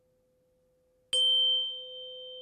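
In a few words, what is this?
tuning fork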